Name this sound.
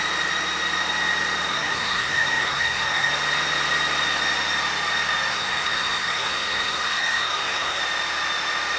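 motorcycle engine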